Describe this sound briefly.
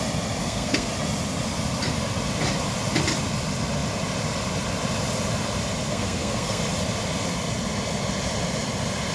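Hot air balloon's propane burner firing in one long, steady, unbroken blast to give lift at take-off.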